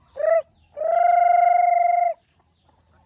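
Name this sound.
rooster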